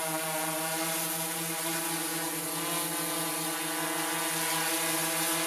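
Quadcopter drone's motors and propellers running in a steady, even buzz while it hovers.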